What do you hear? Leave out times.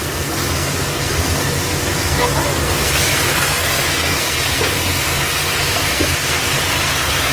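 Garlic and fermented bean curd sizzling steadily in hot oil in a stainless steel pan, over a steady low machine hum.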